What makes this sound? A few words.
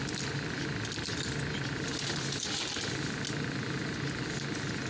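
background hum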